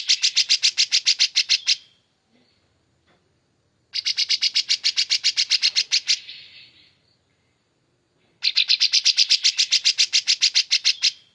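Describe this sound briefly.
A caged kapas tembak, a bulbul, singing loud, clear phrases of rapid repeated notes.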